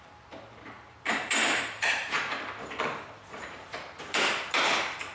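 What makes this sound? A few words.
bolts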